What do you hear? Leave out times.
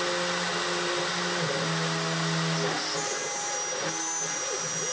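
The router spindle of a homemade CNC wood router is running.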